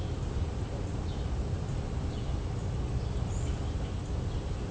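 Outdoor morning ambience: faint, scattered bird chirps over a steady low rumble.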